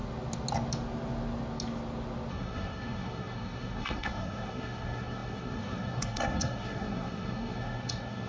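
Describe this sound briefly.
Irregular clicks of a computer mouse and keyboard, about a dozen scattered short clicks, over a steady low hum.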